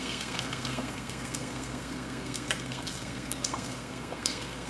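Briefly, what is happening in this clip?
German Shepherd licking and mouthing a raw chicken drumstick on a hard floor: scattered small wet smacks and clicks.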